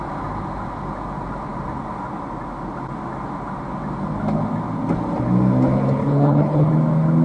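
Car cabin noise in slow freeway traffic. About four and a half seconds in, a nearby car's engine comes up loud with a steady, slightly rising note.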